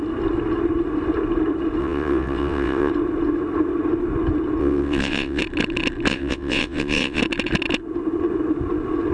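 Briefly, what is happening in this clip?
Riding noise of a moving bicycle: a steady hum with clusters of rapid clicks and rattles from the bike and camera mount jolting over rough pavement.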